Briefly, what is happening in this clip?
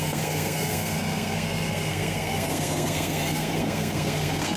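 Diesel engine of a Mecalac TLB850 backhoe loader running steadily while the backhoe arm works, with a few short knocks and clunks.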